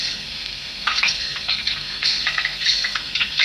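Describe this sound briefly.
Sound decoder of a Fleischmann N-gauge BR 044 steam locomotive playing steam effects through its tiny speaker.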